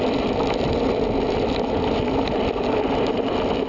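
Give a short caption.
Mountain bike riding a gravel forest track, heard through the rider's action camera: a steady rumble of tyres on gravel and the bike's rattle.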